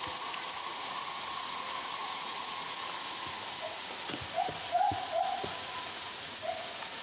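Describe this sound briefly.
Cicadas droning steadily in midsummer heat.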